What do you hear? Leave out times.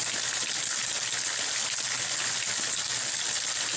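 Steady rain falling on desert scrub, a dense hiss dotted with countless small drop ticks, over a low steady hum.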